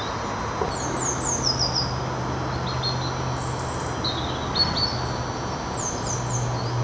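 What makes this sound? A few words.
songbird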